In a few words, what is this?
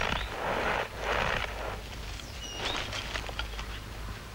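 footsteps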